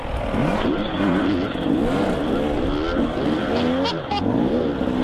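Dirt bike engine revving up and down, its pitch rising and falling again and again as the throttle is worked.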